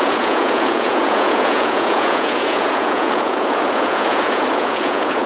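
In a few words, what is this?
wind noise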